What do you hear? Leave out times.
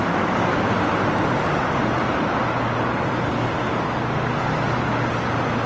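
Road traffic on a busy city street, cars and a lorry passing with a steady engine hum and tyre noise.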